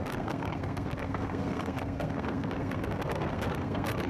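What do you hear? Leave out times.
Motorcycle engine running steadily at cruising speed, nearly buried under heavy wind buffeting on the microphone, with road noise.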